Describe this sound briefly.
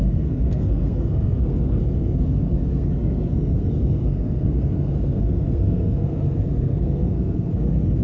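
Steady low rumble of a Boeing 737-800's CFM56-7B turbofan engines and airflow, heard inside the cabin from a seat over the wing, holding an even level throughout.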